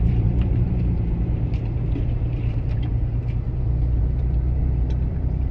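Truck engine running steadily, heard from inside the cab as it drives: a low, even hum with a few light clicks from the cab.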